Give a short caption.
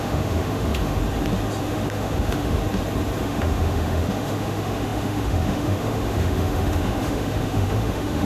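Steady low background rumble, with a few faint light ticks.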